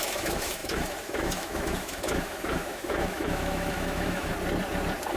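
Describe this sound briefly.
Kubota L1455D diesel tractor engine starting from cold and settling into an evenly pulsing idle.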